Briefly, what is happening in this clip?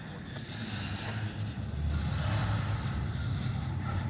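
Loaded double-stack container well cars rolling past.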